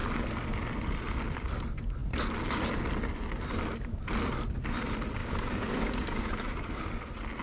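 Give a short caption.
Wind rumbling over a helmet chin-mounted camera's microphone on a fast mountain-bike downhill run, mixed with the bike's tyre and rattle noise over rough trail. The noise is steady and loud, with a few brief dips and scattered knocks.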